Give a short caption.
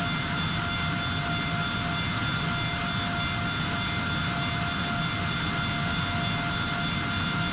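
Bacci T4MO CNC wood-machining centre running, its spindle motors giving a steady whine at several fixed pitches over a constant low hum.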